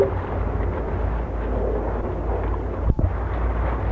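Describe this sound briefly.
Steady low rumble with a hiss of wind and water aboard a sailing yacht at sea, and faint voices now and then.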